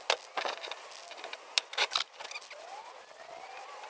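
Aerosol spray-paint can hissing in several short spurts, each well under a second long.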